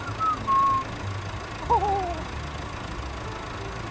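Low, steady rumble of an idling tractor engine, with a few whistled notes in the first second and a short falling, wavering whistle about two seconds in.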